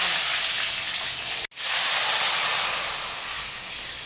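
Curry leaves and tempering spices sizzling loudly in hot oil in an aluminium kadai. After a sudden break a little under two seconds in, tamarind water poured into the hot oil hisses and slowly dies down.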